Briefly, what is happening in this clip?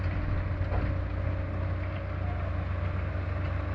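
New Holland 3630 tractor's three-cylinder diesel engine running as its front loader works.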